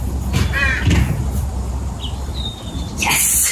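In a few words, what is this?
bird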